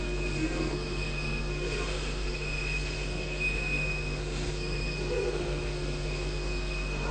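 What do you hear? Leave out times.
Steady low hum with a thin, high-pitched whine held over it, unchanging throughout.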